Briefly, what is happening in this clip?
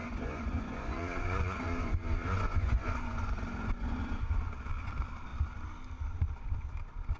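Enduro dirt bike engine revving up and down over and over as it works up a steep, loose rocky slope, heard from a helmet camera with heavy wind and rumble on the microphone. Sharp knocks a few times from the bike bumping over rocks.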